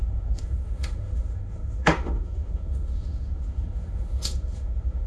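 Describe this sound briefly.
Scattered light clicks and taps of folding pocket knives being picked up off a rubber work mat, about seven in all.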